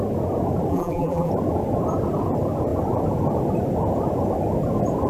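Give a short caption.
A steady low outdoor rushing noise.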